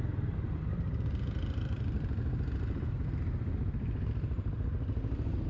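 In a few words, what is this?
ATV engine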